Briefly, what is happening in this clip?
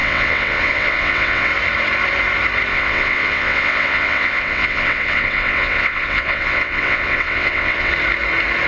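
Dirt-track race car engine heard from inside the cockpit at racing speed, its pitch rising and falling over and over as the driver gets on and off the throttle through the turns, over a loud, constant rush of wind and road noise.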